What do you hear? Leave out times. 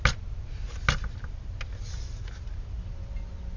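Scattered clicks and light knocks of gloved hands handling a disassembled all-in-one computer's sheet-metal chassis and plastic parts.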